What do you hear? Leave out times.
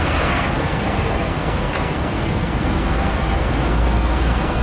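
Steady jet-engine rumble and whine from an airliner taxiing at low power.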